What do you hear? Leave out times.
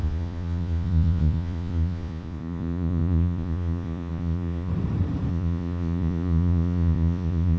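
Low, steady road and engine rumble inside a moving car.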